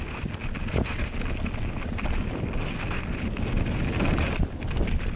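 Santa Cruz Nomad 4 full-suspension mountain bike riding down a rocky dirt trail, heard from a helmet-mounted camera: steady wind buffeting the microphone, with the tyres crunching over dirt and stones and frequent small knocks and rattles from the bike.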